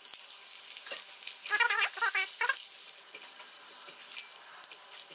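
Tofu pieces sizzling in hot oil in a wok as a spatula stirs them, with a few light clicks of the spatula. About one and a half seconds in comes a short, louder warbling squeal.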